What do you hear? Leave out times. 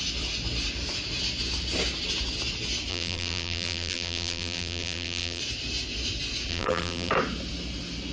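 Clear food storage container of carrot sticks being handled.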